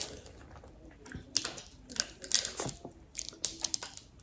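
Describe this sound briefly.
A person eating.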